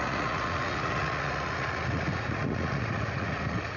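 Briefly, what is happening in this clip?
New Holland Ghazi tractor's diesel engine running under load as it pulls a cultivator through tilled soil.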